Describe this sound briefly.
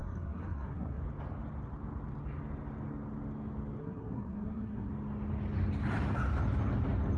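BNSF grain train's covered hopper cars rolling slowly over a steel truss bridge: a steady rumble of wheels on the rails with a low hum and a faint, thin high squeal.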